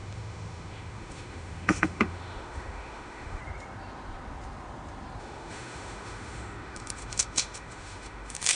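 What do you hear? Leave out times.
Campfire crackling: burning wood snapping and popping in sharp irregular cracks, with a quick run of pops later on.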